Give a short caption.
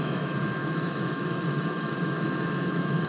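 Webasto water heater firing up just after its burner has lit. The combustion fan runs with a steady whine over the noise of the burner, and the sound slowly grows louder.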